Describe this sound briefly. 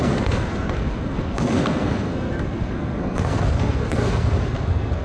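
Aerial fireworks going off: a continuous rumble and crackle of launches and bursts.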